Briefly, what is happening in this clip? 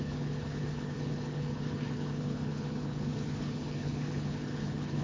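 Steady low hum over a faint even hiss.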